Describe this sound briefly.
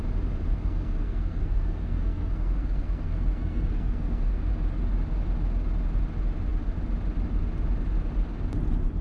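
Steady low rumble of road and engine noise inside the cabin of a 2010 Chevrolet Captiva 2.0 VCDi diesel while it cruises.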